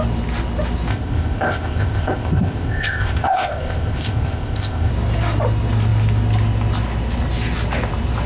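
Great Dane puppies squeaking and whimpering now and then as they nurse, with short falling cries, the loudest about three seconds in, over a low steady hum.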